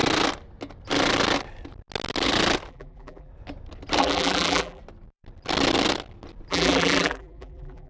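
Cordless Ingersoll Rand 1/2-inch impact wrench hammering lug nuts tight on a cargo van's wheel, in six short bursts of about half a second each.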